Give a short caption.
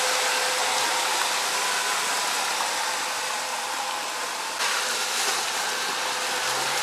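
Off-road vehicle working through mud and water: a steady rushing, splashing noise with a faint steady whine underneath.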